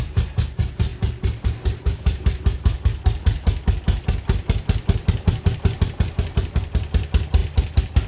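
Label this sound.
engine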